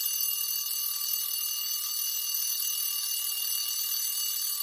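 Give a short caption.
Bell alarm clock ringing continuously and loudly.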